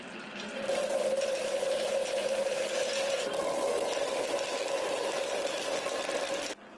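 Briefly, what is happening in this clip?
Many marbles rolling down through corrugated plastic pop tubes and along carved wooden tracks: a loud, continuous rolling rattle with a steady hum that builds up after the marbles are released. Before that come short, separate clatters of the plastic tubes being set down on the wooden frame.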